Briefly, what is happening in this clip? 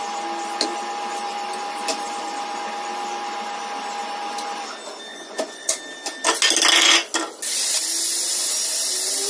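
Hand-tool work on an electric blower motor's aluminium housing during reassembly: scattered clicks and scrapes.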